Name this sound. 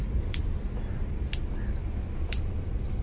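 electric fence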